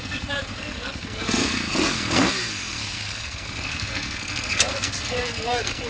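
Dirt bike engines running, with one bike revving up and passing close about one and a half seconds in, its pitch sweeping up then down as it goes by.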